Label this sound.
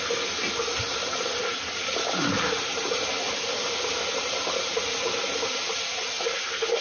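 faucet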